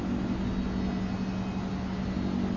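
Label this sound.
background noise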